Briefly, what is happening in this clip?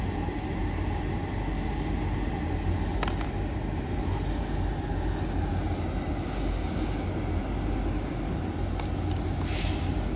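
Steady low outdoor background rumble, with a few brief clicks and rustles from handling.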